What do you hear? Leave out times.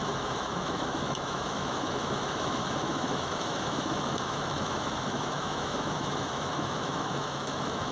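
Inside a car driving in heavy rain: the engine hums steadily under the hiss of tyres on the wet road and rain on the car. Two or three faint clicks come through.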